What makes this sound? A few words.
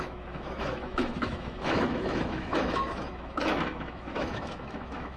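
hydraulic breaker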